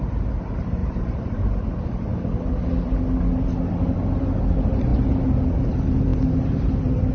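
A low engine drone, a steady hum of a few low tones, comes in about two and a half seconds in and grows a little louder over a low outdoor rumble.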